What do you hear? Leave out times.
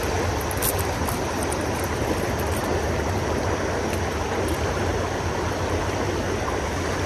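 Shallow creek riffle rushing over stones, a steady flowing-water noise.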